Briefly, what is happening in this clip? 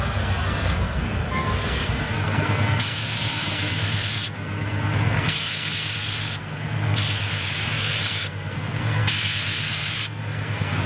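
Freight train hauled by two GE C30-7 diesel locomotives passing, the engines a steady low drone.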